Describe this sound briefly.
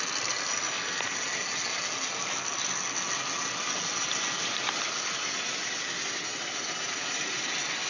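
Tri-ang OO-gauge model train running on the layout: the electric motor whirs and the wheels rumble on the track.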